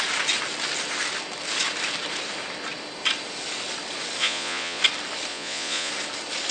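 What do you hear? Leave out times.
Travel on snow with poles: a steady crackly hiss of snow with a few scattered sharp clicks.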